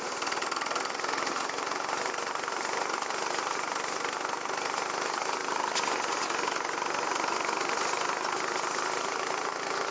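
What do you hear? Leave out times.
Go-kart engine running hard, its pitch rising and falling with the throttle as the kart is drifted.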